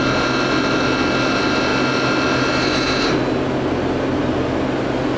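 Okuma Genos L300-MYW-e CNC lathe's live tool spinning at 2,500 rpm, a steady high whine that cuts off suddenly about three seconds in. The lathe's lower steady hum carries on underneath.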